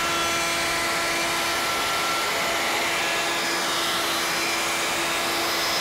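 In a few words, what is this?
router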